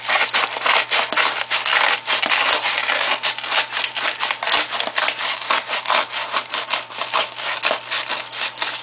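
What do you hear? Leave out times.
Mailing envelope being handled and opened: rapid, irregular crinkling and crackling of the envelope, with sharper clicks scattered throughout.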